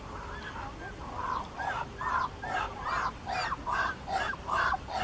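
Muscovy duck calling: a rapid run of short, repeated calls, about two or three a second, fading in about a second in and growing louder.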